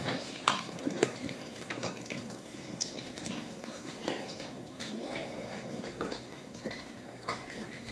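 A dog chewing a chicken leg and thigh: faint, wet, irregular chewing with many small clicks and a few sharper snaps.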